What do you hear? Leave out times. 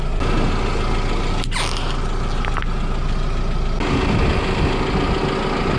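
A car tyre rolling over and crushing a series of objects over an idling car engine.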